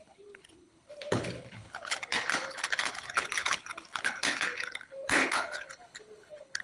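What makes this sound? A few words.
plastic packaging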